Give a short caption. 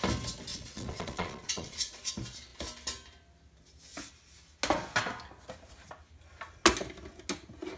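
Dry, baked eggshell pieces clattering and scraping as they are pushed off a metal baking sheet into the plastic bowl of a Black & Decker food processor, with irregular clicks and taps.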